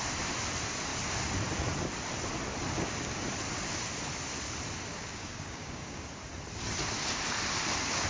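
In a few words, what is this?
ocean waves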